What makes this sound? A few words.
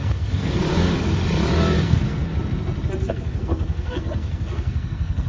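motorcycle engine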